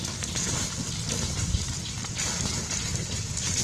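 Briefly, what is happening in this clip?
Wood fire crackling under a wire grill of roasting fish, with a steady hiss and many small pops.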